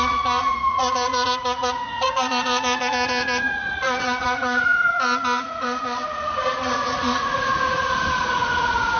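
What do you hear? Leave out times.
Fire truck's mechanical Q siren winding slowly down in a long falling wail.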